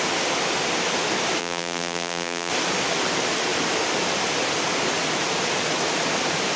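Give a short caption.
Steady rushing of flowing stream water, an even hiss with no breaks.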